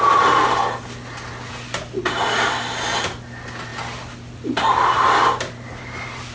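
A man's loud, forced breaths, one with each rep of a weightlifting set. There are four in all, about two seconds apart, over a faint steady hum.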